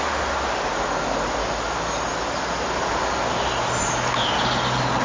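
Steady outdoor background noise with a low hum, and a few faint, short, high bird chirps, once near the start and again a little past the middle.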